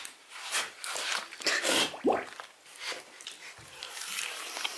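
Irregular scuffs, clicks and rustles of people moving on a stage floor littered with debris. About two seconds in there is one loud, short burst that falls in pitch.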